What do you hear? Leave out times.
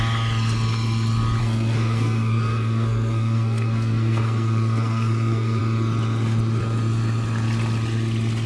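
A motor running steadily at a constant speed, a low, even hum with fainter higher tones above it.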